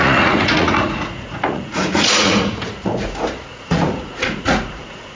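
Corrugated sheet-steel panels of a two-speed freight elevator door, worked by a chain, sliding shut with a scraping rattle. A louder clatter follows about two seconds in, then several sharp metal knocks as the panels settle and latch.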